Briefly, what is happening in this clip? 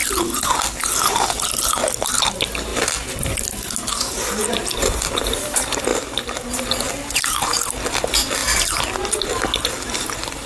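Close-up crunching bites and chewing of a hard, brittle lump, a steady run of sharp crunches and mouth sounds.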